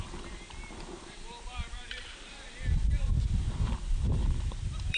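Wind rumbling on the microphone, and about five seconds in a single sharp metallic ping with a short ring: an aluminium baseball bat hitting the ball for a ground ball to second base.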